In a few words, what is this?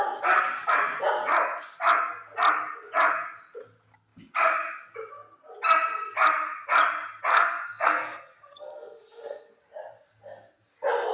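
dog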